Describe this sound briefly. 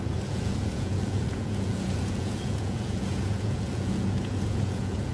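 Sliced eggplant and onion sizzling steadily as they fry in a pan, with a steady low hum underneath.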